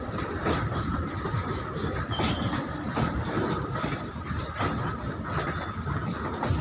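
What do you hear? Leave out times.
Loaded coal freight wagons rolling past close by: a continuous rumble of steel wheels, irregular clacks over rail joints, and a steady high tone throughout.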